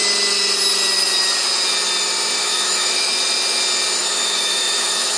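Model helicopter's five-blade rotor head spinning at a steady speed on a bench test: an even rush of blade noise with the drive motor's whine of several steady high tones.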